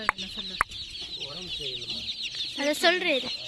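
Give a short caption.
Baby chicks peeping.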